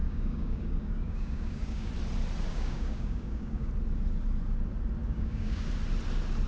Helipad, Port de Dunkerque
Helipad, Dunkirk harbour, P&O European Seaway leaving the Charles de Gaulle lock to the left, surf, seagulls and the crane at the floating dock - MOTU traveler Mk3, Rode NT-2A.